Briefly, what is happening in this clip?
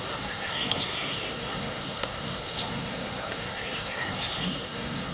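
Birds chirping here and there over a steady outdoor hiss.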